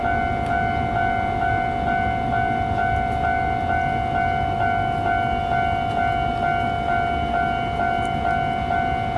Next to the railroad track, Cicada and Traffic sound, The train runs through
Zoom H2n MS+XY
Taoyuan City, Taiwan, 27 July 2017, 09:46